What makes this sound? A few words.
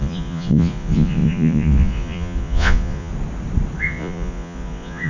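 wind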